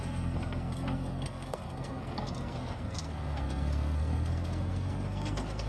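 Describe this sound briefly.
Tank cars of a CSX manifest freight train rolling past on the rails.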